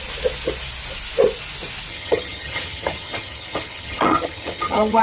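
Cooked rice sizzling in a hot wok over a gas flame, while a wooden spatula scrapes and taps rice out of an aluminium pot into the wok. The taps come irregularly, with one sharp knock about four seconds in.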